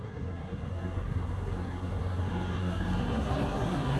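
Zooliner miniature train's diesel locomotive approaching and passing close by, its engine hum and wheels on the rails growing steadily louder as it nears.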